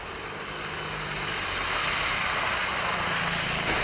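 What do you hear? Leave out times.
Heavy truck engines running steadily on a slushy street, with people talking.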